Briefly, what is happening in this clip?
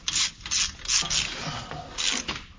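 Socket ratchet clicking in quick strokes as a new spark plug is run into the Gator 825i's three-cylinder engine. A long run of clicks, a short pause.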